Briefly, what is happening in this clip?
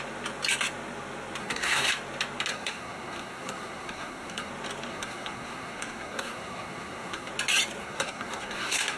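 Scattered metallic clicks and short scrapes of a long-shafted driver turning the heatsink screws down onto a new Xeon CPU in a Mac Pro processor tray. A steady faint hum runs under it.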